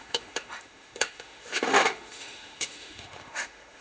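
A metal slotted skimmer (pauni) clinking and scraping against an iron kadhai as fried papdi are lifted out of the oil: several sharp clinks and a brief scrape about two seconds in.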